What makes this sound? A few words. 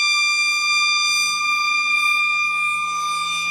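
fire truck siren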